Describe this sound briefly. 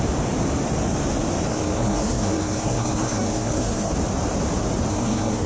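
Steady rushing of the flooded Mahakali River, a fast torrent of muddy floodwater swollen by days of rain.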